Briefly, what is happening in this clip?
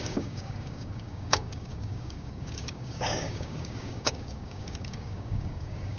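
A few scattered clicks and clinks of a wrench working the serpentine belt tensioner while the belt is slipped back onto the pulleys, over a faint low background hum.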